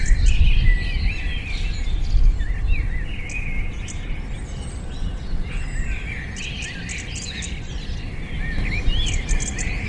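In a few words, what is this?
birds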